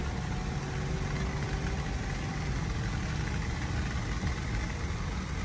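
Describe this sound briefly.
Supercharged Chevrolet Camaro SS 6.2-litre V8 accelerating hard, heard from inside the cabin.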